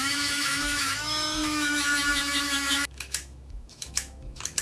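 Small handheld rotary tool running at high speed with a steady whine. Its pitch dips briefly as it is held against a small metal part, and it is switched off about three seconds in. A few light handling clicks follow.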